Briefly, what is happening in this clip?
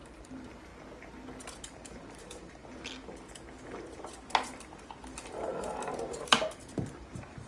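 Sharp taps and knocks of conures' feet and beaks and a small toy ball on a wooden tabletop soccer board.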